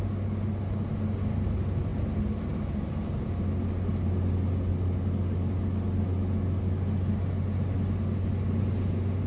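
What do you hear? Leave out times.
Renault 4's four-cylinder engine droning steadily at cruising speed, with tyre and road noise.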